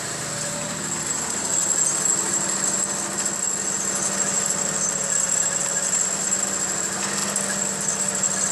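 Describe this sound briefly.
Tractor engine running steadily under load while pulling a plough through heavy soil, heard from the driver's seat.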